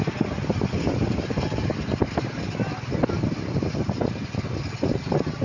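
Motorcycle engines running at speed in a pack, with rough road and wind noise from riding along with them.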